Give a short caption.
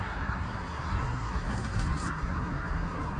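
Steady wind rumble on the microphone over open water, with a few faint clicks from handling the spinning rod and reel.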